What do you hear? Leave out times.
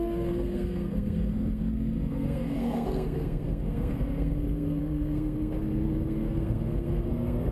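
2001 Porsche Boxster S's 3.2-litre flat-six engine under hard acceleration on track, heard from inside the car.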